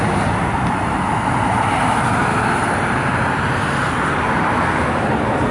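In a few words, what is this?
wind and traffic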